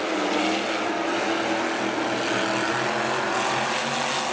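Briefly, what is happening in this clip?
A pack of dirt-track street stock cars' V8 engines racing around the oval, engine notes rising and falling as the cars lap.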